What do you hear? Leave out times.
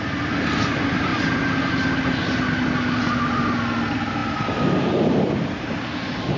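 Ducati motorcycle engine running under way, with wind noise. The engine note holds steady.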